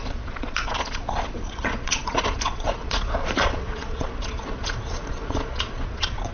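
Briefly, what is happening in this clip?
A person chewing and biting food with wet mouth clicks and crunches, over and over.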